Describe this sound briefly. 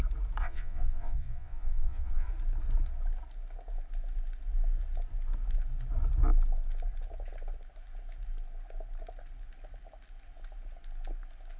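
Underwater sound through a camera mounted on a speargun: a steady low rumble of water moving around the housing.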